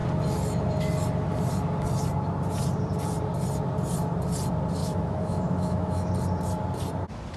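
Metal spoon scraping and smoothing wet concrete, about three short strokes a second, over a steady low hum; strokes and hum stop suddenly about six and a half seconds in.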